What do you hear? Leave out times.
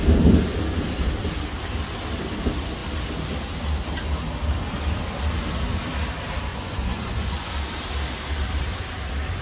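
Thunder rumbling over steady rain.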